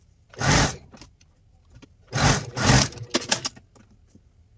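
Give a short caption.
Fabric being handled and pulled at a sewing machine: a few short rustling, rubbing bursts with some light clicks after them.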